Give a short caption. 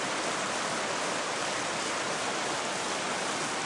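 Floodwater rushing down a flooded street, a steady, loud wash of moving water.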